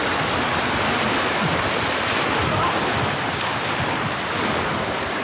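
Small waves washing in over the sandy shallows at the water's edge: a steady rushing of surf.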